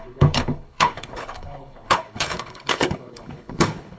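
Hockey trading cards and a foil Upper Deck pack being handled: a run of sharp clicks, taps and rustles, the loudest one a little before the end.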